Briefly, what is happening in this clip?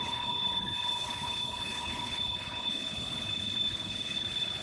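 Freight cars rolling past on a sharp curve: steel wheel flanges squealing against the rail in several steady high tones.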